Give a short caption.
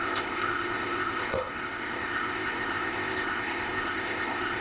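Omega Cold Press 365 slow masticating juicer running steadily, its motor humming as lemon and apple pieces are fed through the chute.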